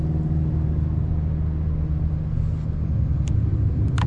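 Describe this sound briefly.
An engine running steadily at an even idle, a low constant hum that neither revs up nor drops.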